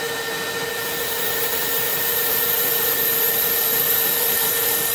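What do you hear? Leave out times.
Metal lathe running and turning a brass washer, with a steady machine whine from the drive.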